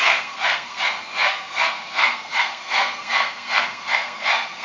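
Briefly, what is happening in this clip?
Sound-decoder steam chuffing from a model French 231 PLM Pacific steam locomotive with ESU LokSound, played through the model's small speaker.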